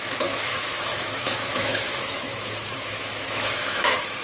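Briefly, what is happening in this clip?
Diced vegetables sizzling in hot oil in a pressure cooker while a slotted spoon stirs them.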